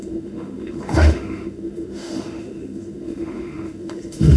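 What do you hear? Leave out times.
A cat eating from a metal bowl: scattered small clicks and crunches.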